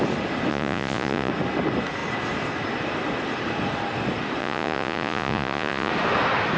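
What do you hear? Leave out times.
Boeing 737 BBJ's twin CFM56-7 turbofan engines at takeoff thrust during the takeoff roll and lift-off.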